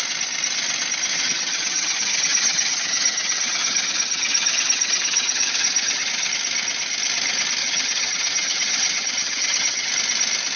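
Working model American La France fire engine running and pumping water: a steady hiss with a fast, even ticking through it.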